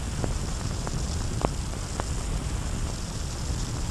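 Steady hiss and low hum of an old film soundtrack, with a few faint clicks scattered through it.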